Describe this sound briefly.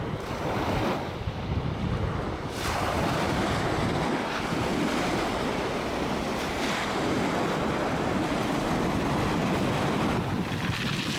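Small sea waves breaking and washing up and back over a pebble beach, coming in repeated surges, with wind buffeting the microphone.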